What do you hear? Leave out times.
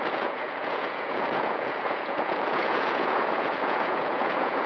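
Steady rush of wind over the microphone of a handlebar camera on a moving road bike, mixed with road noise.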